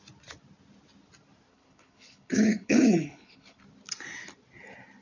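A woman clearing her throat: two quick, rough, loud pushes about two and a half seconds in, the second sliding down in pitch, then a short breathy noise a second later.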